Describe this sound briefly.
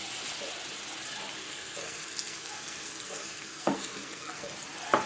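Onions, tomatoes and garlic frying in sesame oil in a pan, a steady sizzle.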